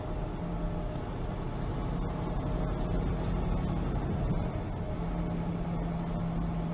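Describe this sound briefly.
Steady cab drone of a loaded semi truck cruising at highway speed: engine hum under tyre and road noise.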